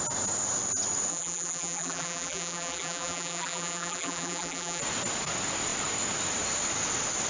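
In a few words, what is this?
cicadas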